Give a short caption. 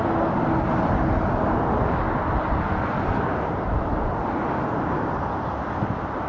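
Dual-carriageway traffic going by: heavy lorries and cars make a continuous rush of tyre and engine noise.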